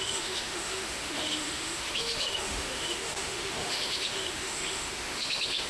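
Birds chirping outdoors in short repeated calls and quick chirp series, the loudest series a little before the end, over a faint high steady insect buzz.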